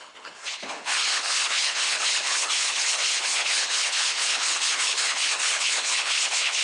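Sandpaper on a hand sanding block scraping over cured plastic body filler (Bondo) on a car's steel quarter panel, in quick even strokes about five a second, starting about half a second in. This is block sanding the filler down to find its high and low spots before primer.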